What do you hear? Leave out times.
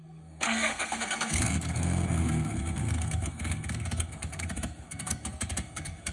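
1994 Ford Ranger's 3.0-litre V6 being started.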